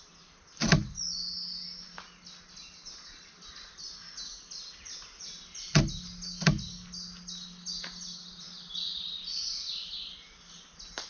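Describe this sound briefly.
Woodland birdsong: many small birds chirping and calling continuously.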